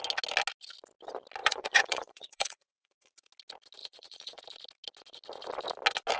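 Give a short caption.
Hand tools and loose metal parts clicking, tapping and scraping on a steel workbench while a portable generator is worked on by hand. The sounds come in irregular bursts.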